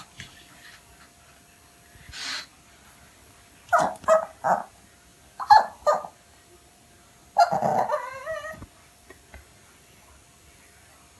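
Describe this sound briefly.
Small puppy barking in short, sharp yips in clusters of two or three.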